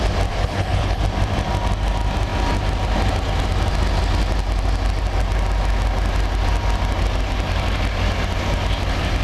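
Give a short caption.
Diesel train running with a loud, steady low rumble.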